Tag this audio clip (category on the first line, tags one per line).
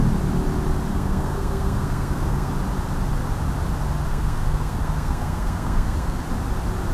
Soundscapes > Nature
phenological-recording
raspberry-pi
soundscape
natural-soundscape
alice-holt-forest
meadow
nature
field-recording